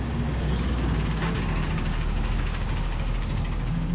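Street traffic: motor vehicle engines idling and running close by, a steady low rumble.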